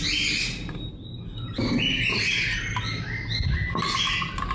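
Birds chirping in quick repeated high calls, with a metal spoon clinking and scraping in a plastic cup as water is stirred into hand-feeding formula.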